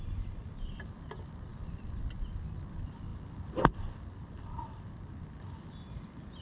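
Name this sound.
golf club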